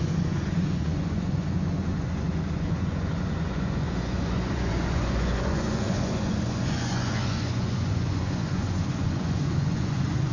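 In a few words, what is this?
combine harvester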